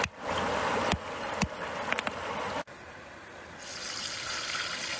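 Cleaver knocking on a thick wooden chopping board as garlic cloves are crushed and chopped: a few sharp strikes over a steady rushing background. A little under three seconds in the sound cuts off suddenly and gives way to a softer hiss.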